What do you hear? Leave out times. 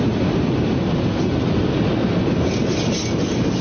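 Freight train of autorack cars rolling past.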